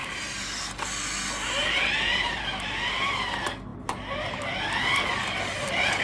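Remote-control toy Bugatti car's small electric drive motor and gears whining as it drives away and back, the pitch rising and falling twice as it speeds up and slows, with a couple of sharp clicks.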